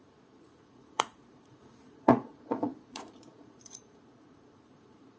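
Metal snap-on caseback of a vintage Omega wristwatch being opened and handled: a sharp click about a second in, then a louder knock and a few quick clicks over the next second, with faint light metallic ticks a little later.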